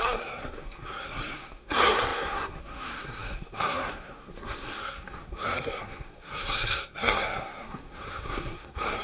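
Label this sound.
breathing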